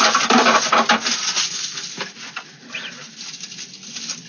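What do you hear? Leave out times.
Clear plastic packaging rustling and crinkling as it is handled and pulled off a 3D printer, with scattered light clicks and knocks.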